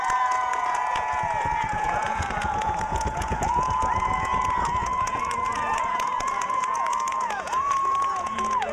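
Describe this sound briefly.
Crowd of high-school students screaming and cheering, with many long high-pitched shrieks held over one another and scattered clapping.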